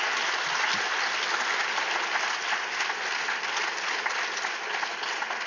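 Audience applauding: a steady run of many hands clapping that eases off slightly near the end.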